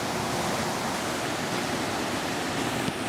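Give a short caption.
Steady rushing of a small waterfall pouring over a rock ledge into a pool.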